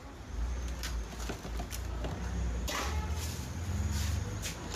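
Fresh corn cobs being husked by hand: a run of short crackling tears and rustles as the husks are stripped off, the loudest about three seconds in, mixed with a plastic bag rustling.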